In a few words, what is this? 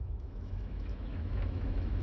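pistol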